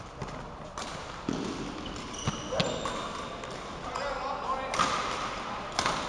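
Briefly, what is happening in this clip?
Badminton rally: rackets striking a shuttlecock again and again, each hit a sharp crack, at irregular intervals.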